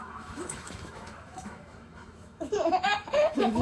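A baby laughing in short, pitched bursts, starting a little under two and a half seconds in.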